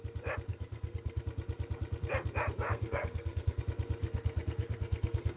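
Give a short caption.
A motorcycle engine idling with a steady low throb.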